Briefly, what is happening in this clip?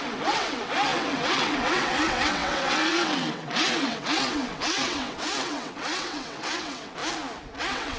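High-revving racing motorcycle engine blipped repeatedly.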